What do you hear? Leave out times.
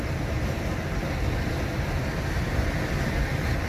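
Steady low road and engine rumble of a car being driven.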